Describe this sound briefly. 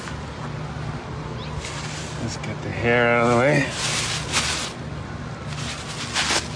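Crumpled plastic bag crinkling and crackling in irregular bursts as it is pressed and dabbed against wet paint on a leather jacket.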